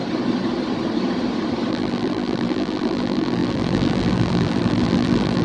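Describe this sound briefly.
Car interior noise while driving: a steady engine and road hum.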